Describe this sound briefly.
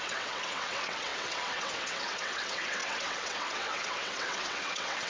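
Steady rain during a thunderstorm, with many sharp individual drop ticks throughout.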